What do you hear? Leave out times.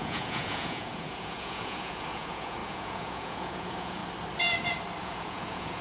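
2M62U diesel locomotives' two-stroke 14D40 engines running steadily as the locomotives move slowly through the station.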